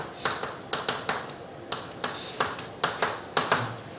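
Chalk writing on a blackboard: a quick, irregular run of sharp taps, several a second, as each stroke hits the board.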